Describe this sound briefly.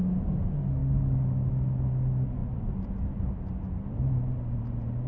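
Ferrari 599 GTB's naturally aspirated V12 heard from inside the cabin. It runs at a low, steady cruise.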